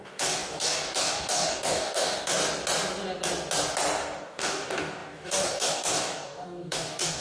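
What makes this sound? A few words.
hammer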